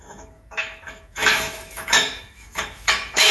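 A steel hinge pin pushed into a steel tipper-body hinge: a series of metal clinks and scrapes, ending in the loudest knock about three seconds in as the pin seats.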